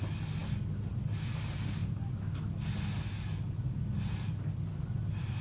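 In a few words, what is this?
breathing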